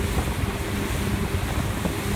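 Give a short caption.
Motorboat engine running steadily at towing speed, with wind buffeting the microphone and the rush of the boat's wake.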